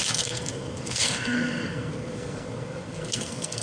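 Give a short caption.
Aluminium foil and a thin plastic bag crinkling and rustling in irregular bursts as the foil wrapping is pulled open and a skewer is drawn out of the bag.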